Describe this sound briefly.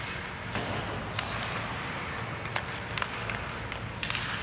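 Ice hockey game sounds.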